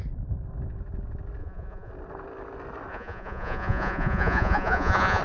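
Sled sliding fast over snow, a steady scraping rush with wind buffeting the microphone, growing louder about three and a half seconds in.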